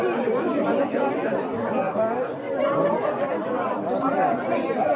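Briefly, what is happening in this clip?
Indistinct chatter of many people talking at once, a steady background of overlapping voices with no single clear speaker.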